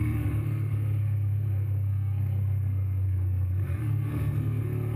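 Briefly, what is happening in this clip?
Honda VTR motorcycle's V-twin engine running steadily at cruising speed, heard from the rider's position over a constant rush of wind and road noise.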